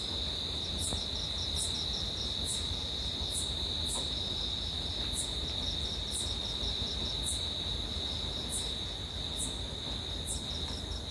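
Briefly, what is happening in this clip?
Night insects calling: a steady high-pitched trill.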